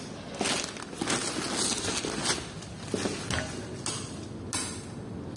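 Handling noise: rustling and crinkling of fabric and plastic against the recording device, with four sharp clicks spaced unevenly through the second half.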